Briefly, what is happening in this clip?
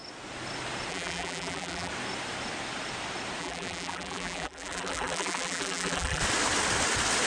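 A small waterfall splashing down a rock face.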